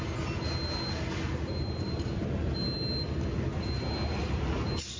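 Motorcycle on the move: steady engine rumble mixed with road and wind noise. A faint high beep repeats about once a second. The sound drops out abruptly for a moment near the end.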